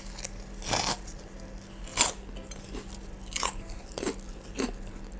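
Close-up crunchy eating of kerupuk crackers: one loud bite at the start, then separate crunches as she chews, roughly one every half-second to second.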